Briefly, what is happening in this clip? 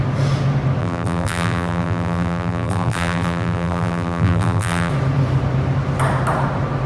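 Table tennis ball clicks: a few single, spaced clicks.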